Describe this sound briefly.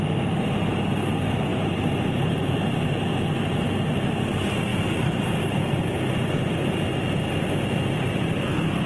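Cabin noise of a de Havilland Otter: its single engine and propeller droning steadily and loudly as the plane climbs out after takeoff.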